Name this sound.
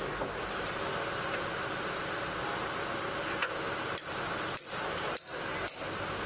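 hammer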